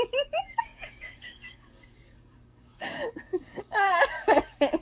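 A person laughing: a quick run of short laughs at the start, a lull, then louder laughter from about three seconds in.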